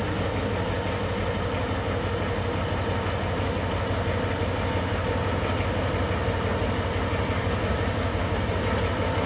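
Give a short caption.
Diesel shunting locomotive's engine running at low revs as it slowly hauls a rake of passenger coaches: a steady low rumble with a thin steady whine above it, growing gradually louder as the locomotive comes closer.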